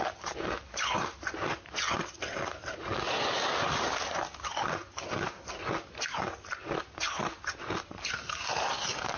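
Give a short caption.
Close-miked crunching of powdery white freezer-frost ice being bitten and chewed: a dense, continuous run of crisp crunches.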